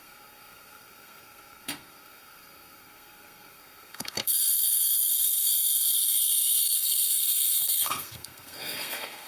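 Ultrasonic dental scaler switched on with a click or two, running for about three and a half seconds as a steady high hiss of water spray with several thin whining tones, then cut off sharply. A single click comes about one and a half seconds in, and quieter handling noise follows the scaler.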